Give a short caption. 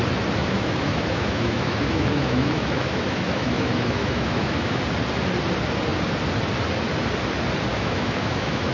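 A steady, loud hiss fills the whole stretch.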